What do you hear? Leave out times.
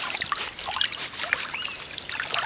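Shallow chalk-stream water trickling and splashing, with many small splashes, as a hand stirs a patch of water crowfoot in the current.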